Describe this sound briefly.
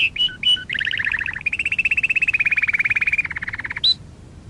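Domestic canary singing.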